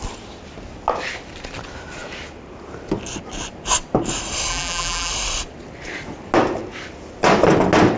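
An aerosol can of brake parts cleaner sprays in one steady hiss of about a second into the slider-pin bore of a rusted brake caliper bracket, flushing out the rust. Around it come scattered metallic clicks and knocks as the bracket and tools are handled, the loudest a few sharp knocks near the end.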